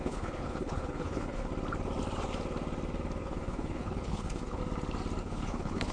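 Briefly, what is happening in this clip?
Small fishing boat's engine running steadily at an even speed.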